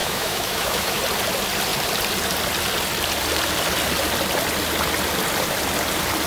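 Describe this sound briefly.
Steady rushing of water as raw sewage wells up and spills over the rim of an overflowing sanitary sewer manhole into a full creek: a sanitary sewer overflow.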